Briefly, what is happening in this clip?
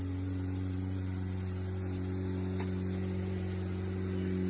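McLaren 765LT twin-turbo V8 idling steadily just after start-up, a deep, even engine note from the quad exhaust.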